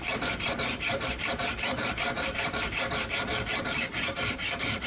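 Hand file rasping in quick, even strokes across a sheet-brass patchbox side plate set into a wooden rifle stock, bringing the brass down flush with the wood for a final fit.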